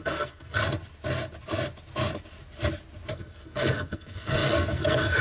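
Repeated short scraping and rubbing strokes, about two or three a second and louder towards the end, as a hand twists a mixer tap's large mounting nut up its threaded barrel against the underside of a wooden worktop. The nut will not screw home because the bulky Speedfit hose-tail ends are in the way.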